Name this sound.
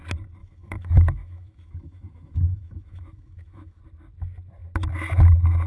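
water splashing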